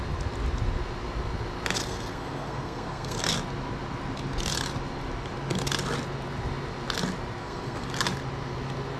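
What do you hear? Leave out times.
Knife strokes cutting and scraping the flesh off an alligator gar's backbone.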